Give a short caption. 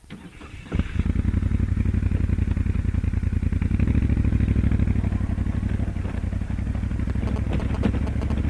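Moto Guzzi Stelvio NTX's transverse V-twin engine being started.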